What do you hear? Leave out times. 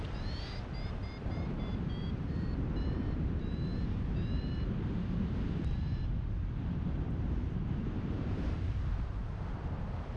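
Wind rushing over the microphone in flight, with a paragliding variometer sounding its climb tone.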